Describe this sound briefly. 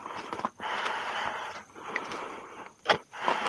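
Hoof knife paring the sole of a horse's hoof.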